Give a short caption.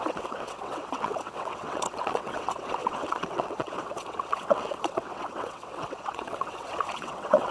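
Water splashing and gurgling against a kayak as it is paddled along.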